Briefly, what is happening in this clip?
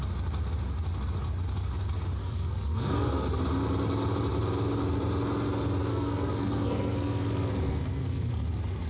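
Drag-race Chevrolet Monte Carlo's engine idling with a heavy, steady rumble at the starting line.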